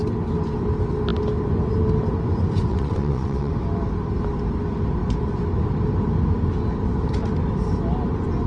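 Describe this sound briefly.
Cabin noise of a Boeing 737 MAX 8 taxiing: the CFM LEAP-1B engines running at low taxi thrust, a steady hum with a steady high whine over it, heard from inside the cabin.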